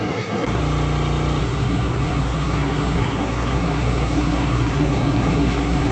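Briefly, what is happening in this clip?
Farm machinery running, changing at two cuts.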